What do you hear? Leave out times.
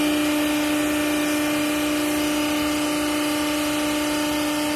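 Hydraulic power unit of a vertical used-clothes baler running with a steady motor hum.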